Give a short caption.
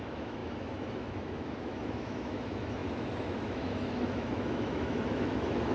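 BR Class 33 diesel locomotive approaching and passing close.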